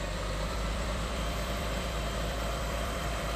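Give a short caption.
Steady drone of a truck-mounted hydraulic knuckle boom crane, an Atlas 560.1, running under load as it lifts a partly loaded 20-foot shipping container.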